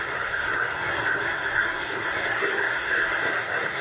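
Steady, even hiss from a Top House GH-413MUC boombox's AM radio tuned to 1639 kHz, as loud as the broadcast speech around it.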